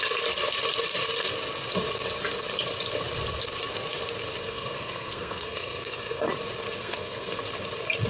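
Chopped onions sizzling in hot mustard oil with whole spices. The sizzle is loud at first and settles to a steadier, quieter sizzle about one and a half seconds in, with a few faint clicks here and there.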